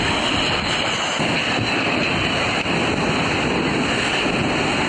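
Water rushing down a water coaster slide: a steady, loud wash of noise.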